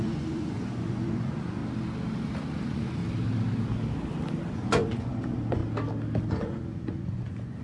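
An engine running at a steady idle, a constant low hum, with a few light knocks, the loudest about four and a half seconds in.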